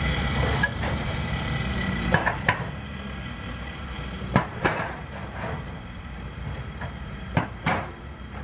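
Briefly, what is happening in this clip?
Volvo crawler excavator's hydraulic breaker hammering quarry rock.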